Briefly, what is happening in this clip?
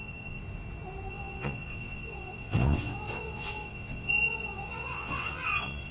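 Washing machine being loaded and set.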